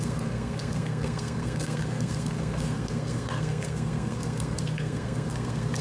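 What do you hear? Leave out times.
A dog licking and biting at an ice cream bar held out by hand: soft wet smacks and small clicks come irregularly, over a steady low hum.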